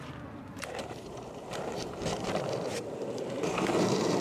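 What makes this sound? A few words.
skateboard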